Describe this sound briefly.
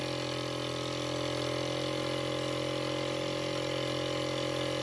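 A small outboard motor on a drum boat running steadily under way.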